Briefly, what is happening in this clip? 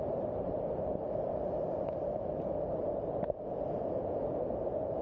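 Waterfall pouring down a rock face close by, a steady, unbroken rushing roar of falling water.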